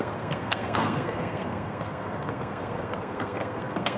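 Tennis rally: a few sharp knocks of the ball off racket and court over a steady background hiss.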